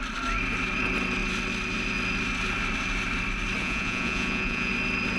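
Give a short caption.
Motorcycle running at highway speed, with a steady rush of wind and road noise. The engine note shifts a few times as the throttle changes, and a steady high whistle wavers over it.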